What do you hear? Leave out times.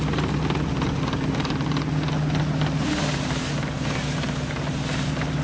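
A 1928 belt-driven threshing machine running steadily while threshing oaten straw, with the tractor that drives it. The machinery gives an even low hum under a steady noisy rush.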